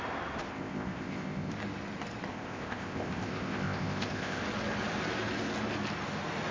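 Steady heavy rain falling on pavement. A car drives past on the wet street, its engine hum and tyre noise swelling from about halfway through.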